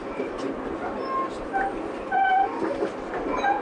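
Steady running noise of a train heard from inside a passenger carriage, with several short, high squeaks over it, the loudest a little past halfway.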